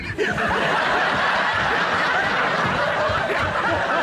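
Studio audience and panellists laughing together. The laughter swells about half a second in and then holds steady and loud.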